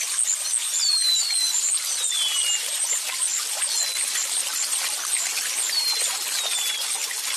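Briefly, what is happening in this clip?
Outdoor nature ambience: songbirds giving short downward-sweeping chirps, often in quick pairs, over a fast, high, pulsing call and a steady trickle of running water.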